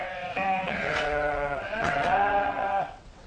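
Sheep bleating, several loud calls overlapping one another, dying away a little over two and a half seconds in.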